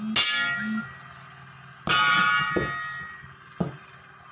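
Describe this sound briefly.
Steel tyre-fitting parts clanking and ringing as a worker sorts through a pile of metal rings and rods on a concrete floor.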